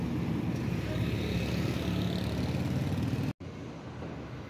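A diesel tractor engine running steadily. It cuts off abruptly a little past three seconds, and a quieter, steady background noise follows.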